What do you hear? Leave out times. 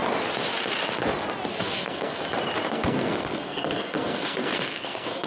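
Dense fireworks: a continuous barrage of bangs and crackling pops from many rockets and firecrackers at once, with a few short whistles now and then.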